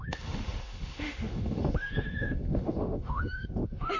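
A person plunging feet-first into a lake: a sudden splash about a third of a second in, then water churning and sloshing around her. A high voice cries out briefly twice in the second half.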